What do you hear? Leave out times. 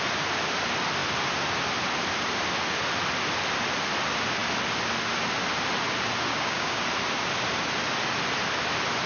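Water rushing over a low river dam: a steady, even rush of falling and churning water.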